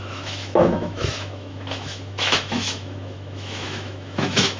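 Glass beer bottles being handled and set down on a table. There is a knock about a second in, then lighter knocks and some scraping or rustling, with a faint steady low hum underneath.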